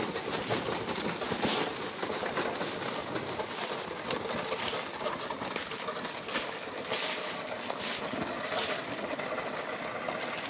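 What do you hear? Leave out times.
A horse-drawn cannon and limber on iron-rimmed wooden wheels rolling over a gravel trail among walking horses.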